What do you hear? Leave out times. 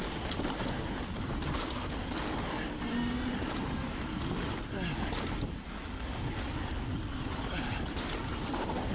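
Wind rushing over the camera microphone, mixed with mountain bike tyres rolling over rocky dirt trail on a fast descent. Scattered clicks and knocks come from the bike rattling over rough ground.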